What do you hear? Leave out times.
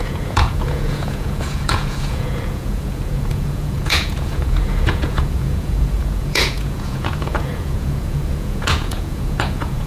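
Scissors snipping vinyl to cut out an old inflation valve.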